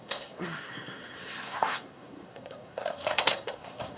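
Sheets of paper and card sliding and rustling, with several sharp clicks and clatters as a plastic paper trimmer is handled and set down on a cutting mat. There are single clicks about a third of a second in and just before the two-second mark, then a quick run of clicks and rustles near the end.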